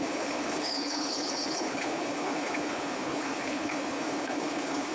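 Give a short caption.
Outdoor ambience.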